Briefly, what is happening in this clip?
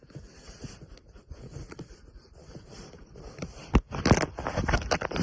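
A cat nosing and rubbing against a phone at close range.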